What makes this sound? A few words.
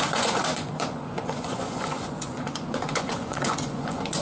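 plastic bag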